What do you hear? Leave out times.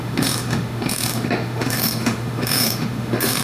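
Socket ratchet wrench worked back and forth on a caster's axle nut.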